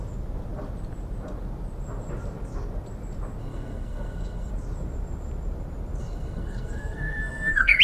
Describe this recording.
Saemangeum Area was formally a large wetland that supported many types of migratory and other birds. Roading has reached out over the sea and connected these small islands to the Korean mainland. The area is being heavily industrialized, and much construction can be heard in the distance as this Houhokekyo makes communication calls.